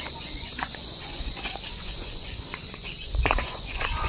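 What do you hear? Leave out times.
A steady, high-pitched chorus of insects droning without a break.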